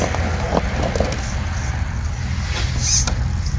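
Scale RC rock crawler inching up a rock face: a few sharp clicks and scrapes of its rubber tyres and chassis on the rock, with a short scrabbling hiss near the end, over a low steady rumble.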